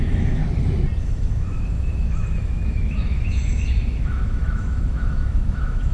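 Wild birds singing: short, clear notes held at steady pitch, at several different heights, over a low outdoor rumble.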